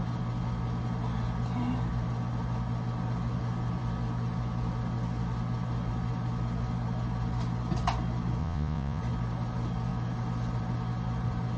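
Steady low electrical hum of a running ceiling fan's motor, with a brief click about seven and a half seconds in.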